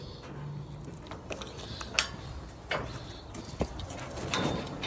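A few sharp clicks and knocks, about four spread over a few seconds, over a low background rumble, as cattle are handled and dosed in a metal cattle crush.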